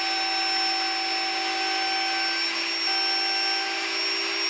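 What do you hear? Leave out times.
Router in a router table, running at full speed with a 45-degree chamfer bit while the edges of a whitewood block are chamfered. It makes a steady high-pitched whine.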